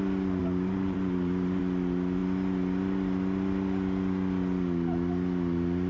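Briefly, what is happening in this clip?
Off-road vehicle's engine running under way.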